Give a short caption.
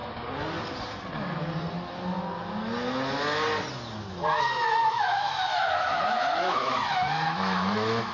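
A drift car's engine revving up and down through a long slide while its rear tyres squeal and skid.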